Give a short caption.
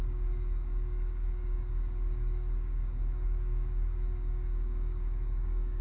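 Steady low engine hum of a standing passenger train, heard from inside the carriage.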